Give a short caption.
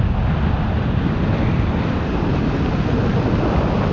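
Airflow of a paraglider in flight buffeting the camera microphone.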